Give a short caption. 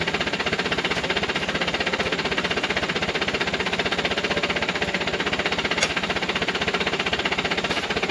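Truck engine idling steadily with a fast, even knock. Sharp knocks come now and then as oil palm fruit bunches are pitched up onto the load with a pole.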